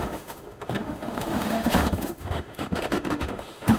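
Arctic Cat Alpha snowmobile being heaved back upright from its side in packed snow: irregular scuffing, crunching and clattering, with a heavy thump near the end as it comes down onto its track.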